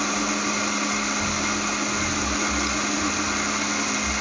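Electric blender motor running steadily, blending cream while mango cubes are added through the open lid hole. A constant motor hum over a whirring noise, with a lower churning that comes and goes.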